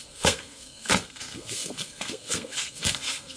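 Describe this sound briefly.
Bamboo being split into strips with a machete: a run of sharp, irregular cracks and knocks.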